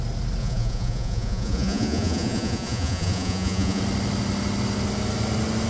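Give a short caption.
Ford Power Stroke turbo-diesel V8 of a 2014 F550 running, heard from the open engine bay.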